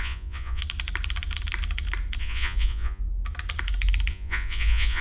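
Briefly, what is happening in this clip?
Continuous typing on a Kei R1 custom mechanical keyboard with a full aluminum plate, frankenswitches (Cherry housings with U4t stems, lubed with 205g0), GMK keycaps and no sound dampening.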